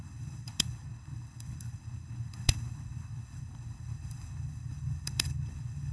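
Several faint, sharp computer mouse clicks, the three clearest about a half, two and a half and five seconds in, over a low steady hum.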